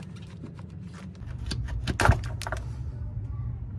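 Small plastic clicks and scrapes as an EVAP vent solenoid is twisted and wiggled loose from its plastic charcoal canister. The loudest clicks come a little past two seconds in.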